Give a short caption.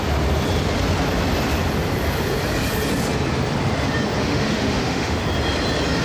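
Freight train rolling past: a steady rumble of steel wheels on rail with the clickety-clack of wheels passing over rail joints.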